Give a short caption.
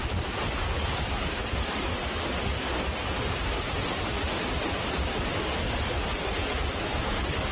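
Ocean surf washing continuously onto a shore, with wind rumbling on the microphone.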